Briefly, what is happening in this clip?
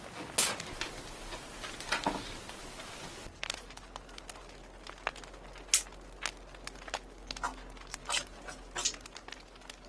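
Small wood fire crackling, with irregular sharp pops and snaps.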